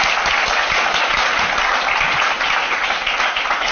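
Audience applauding: a dense patter of many hands clapping that tapers off slightly toward the end.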